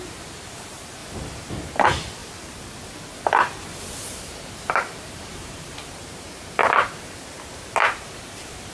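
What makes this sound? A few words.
pop-it toy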